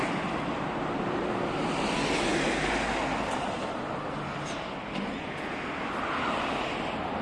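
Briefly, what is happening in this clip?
Road traffic on a multi-lane street: cars and trucks passing close by, a steady traffic noise that swells and fades several times as each vehicle goes past.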